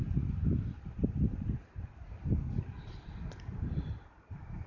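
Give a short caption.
Wind buffeting the phone's microphone outdoors.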